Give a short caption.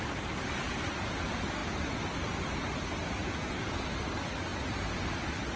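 Congo River whitewater rapids rushing: a loud, steady noise of churning, breaking water that never lets up.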